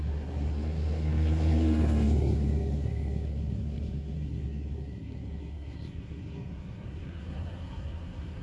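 A motor vehicle's engine passing by: it grows louder to a peak about two seconds in, then fades away, leaving a low engine hum.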